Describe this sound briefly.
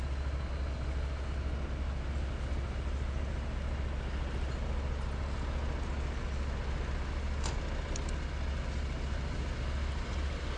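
Motorcycle engine running under the rider.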